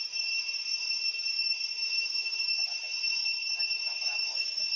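Cicadas droning steadily at a high pitch, one even, unbroken whine that doesn't change.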